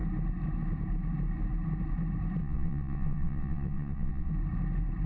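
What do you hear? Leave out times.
Steady, loud rumble of wind and road noise on a bike-mounted action camera's microphone as the bicycle rolls along at speed.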